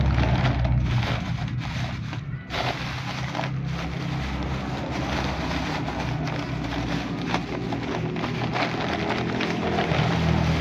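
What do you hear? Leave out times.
Thin plastic bags rustling and crinkling in irregular crackles as a black plastic carrier bag is pulled open and the plastic bag of dry cat food inside is handled.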